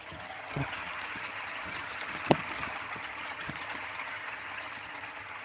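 Audience applauding steadily for an award winner, with one sharp knock about halfway through.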